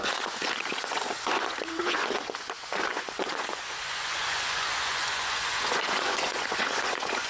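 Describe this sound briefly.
Snails in their shells being stir-fried in a wok: a spatula knocking and scraping and the shells clattering against the pan, over steady sizzling.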